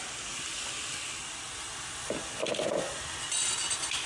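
Chicken breast and freshly added sliced peppers and onions frying in a pan, with a steady sizzle. A short louder noise comes about two and a half seconds in, and the sizzle flares up briefly near the end.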